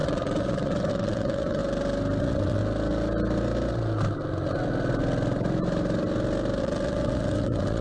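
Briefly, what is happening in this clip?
Ural sidecar motorcycle's flat-twin engine running on the road, with steady wind and road noise.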